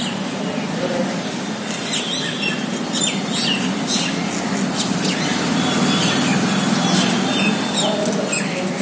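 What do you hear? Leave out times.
Small birds chirping now and then, short high calls, over a steady low hum.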